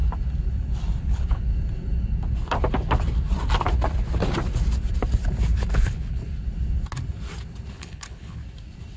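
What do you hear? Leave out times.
Handling of a CD digipak and its paper booklet.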